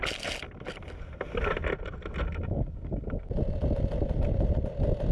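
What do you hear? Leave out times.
Knocks and rustling in grass.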